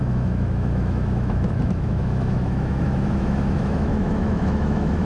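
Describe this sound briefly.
Can-Am Outlander ATV engine running steadily while riding.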